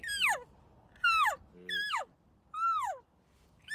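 Hand-held elk cow call blown in a run of about five short mews, each sliding sharply down in pitch, spaced under a second apart, imitating a cow elk.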